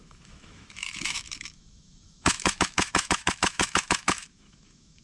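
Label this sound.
airsoft gun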